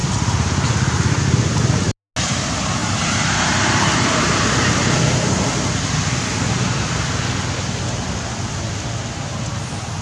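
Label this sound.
ambient noise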